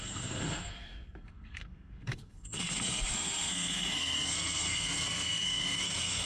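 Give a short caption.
A handheld power tool whining steadily at high pitch in long runs.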